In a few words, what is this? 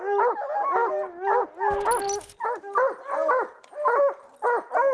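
hound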